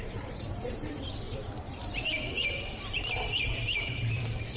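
Small birds chirping outdoors: scattered chirps, then a quick run of short repeated chirps from about halfway through, over a soft rustle of leaves as a clump of uprooted spring onions is handled.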